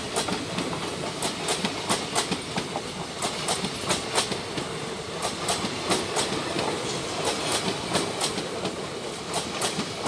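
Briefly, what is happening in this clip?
Mandovi Express passenger train passing close by behind its diesel locomotive.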